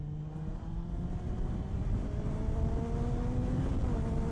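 Kawasaki ZX-9R's inline four-cylinder engine accelerating hard in a lower gear, its note rising steadily and growing louder up toward about 8,000 rpm. There is a brief dip in pitch near the end.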